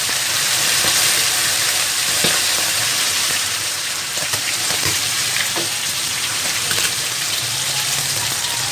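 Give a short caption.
Yellowfin tuna pieces frying in hot oil in a wok.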